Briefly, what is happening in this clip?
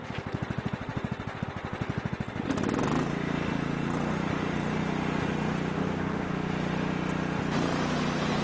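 14 HP Kohler OHV single-cylinder engine of a 1993 Sears Craftsman lawn tractor idling with rapid, even firing pulses.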